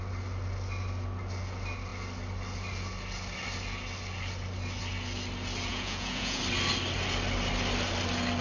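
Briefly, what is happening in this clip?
GP40PH-2A diesel-electric locomotive pulling into the station and passing close by, its engine running with a steady low drone that grows louder as it approaches.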